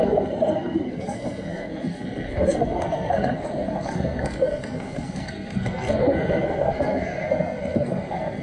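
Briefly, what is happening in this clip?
Underwater arc welding arc burning without a break, heard through the water as an irregular, gurgling noise.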